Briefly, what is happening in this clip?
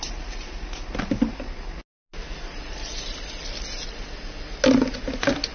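Water poured from a small plastic mug onto a potted plant, pattering and splashing on the soil.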